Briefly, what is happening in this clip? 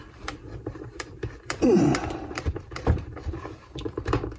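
Scattered sharp clicks and knocks of a screwdriver working against the screws and metal chassis of a 1960s reel-to-reel tape recorder, the screws stuck very tight.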